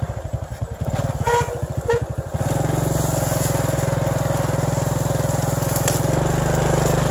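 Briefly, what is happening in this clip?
Steady loud rumbling and crackling of wind buffeting the microphone outdoors.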